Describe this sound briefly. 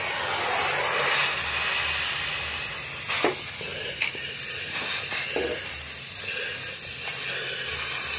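Gas cutting torch hissing steadily as its flame cuts out the internal baffles of a stock Yamaha NMAX muffler, with a few short pops.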